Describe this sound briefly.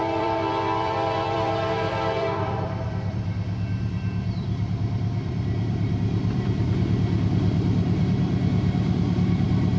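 CSX diesel freight locomotives approaching with their engines running, and the lead unit's air horn sounding a chord of several notes.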